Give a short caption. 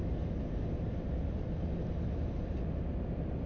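Steady flight-deck noise of a Boeing 737-800 on approach with the landing gear down: a constant low rumble of airflow and engines with a faint low hum.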